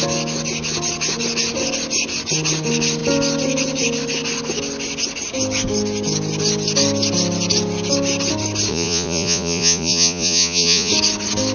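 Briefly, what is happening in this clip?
Steel kitchen knife blade (a warikomi santoku) scraped in rapid back-and-forth strokes on a wet, muddy #400 whetstone: the polishing and edge-setting stage that refines the scratches left by the coarser stone.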